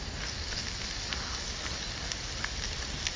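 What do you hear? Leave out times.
Small wood fire crackling inside a titanium gasifier stove while bacon and eggs sizzle in a titanium frying pan on top, with scattered sharp ticks and a spoon stirring the pan. A low wind rumble on the microphone runs underneath.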